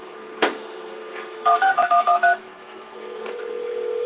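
Cordless telephone placing a call: a steady dial tone, then a quick run of touch-tone (DTMF) beeps as the number is keyed in about two seconds in, followed from about three seconds in by the steady ringback tone of the line ringing.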